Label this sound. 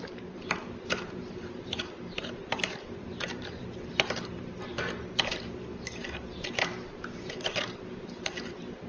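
spoon and bowl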